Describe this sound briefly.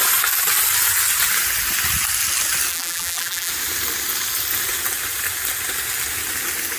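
Diced food frying in a pan on a camp stove: a soft hiss.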